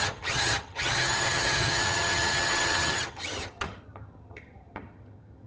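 Cordless drill boring a Forstner bit into an MDF spoilboard: a few short trigger bursts, then a steady high motor whine for a couple of seconds and one last short burst. The drill stops about three and a half seconds in, followed by a few light knocks.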